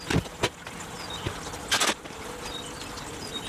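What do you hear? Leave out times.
Irregular series of short, sharp knocks and clicks from fitting a teardrop camper's door and driving its screws. The knocks come in quick clusters with brief pauses between.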